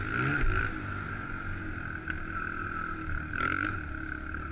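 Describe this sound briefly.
Honda XR100R dirt bike's single-cylinder four-stroke engine running under way, revving up and down repeatedly with the throttle, heard through a helmet-mounted camera.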